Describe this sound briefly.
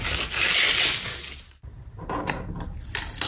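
Thin plastic protective film crinkling as it is peeled and handled on a computer monitor.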